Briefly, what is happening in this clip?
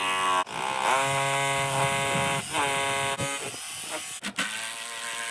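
Cordless power drill motors whining in short runs, speeding up and winding down several times with pauses between: a hammer drill boring into brick and a driver sinking Tapcon concrete screws to fasten a wooden ledger board to the wall.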